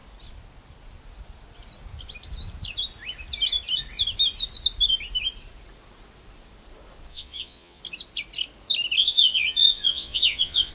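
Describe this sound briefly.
Eurasian blackcap singing.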